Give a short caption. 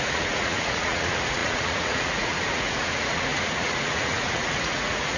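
Heavy rain pouring down steadily, an even rushing hiss.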